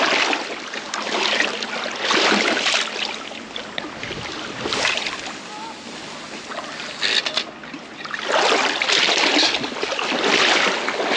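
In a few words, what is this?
lapping water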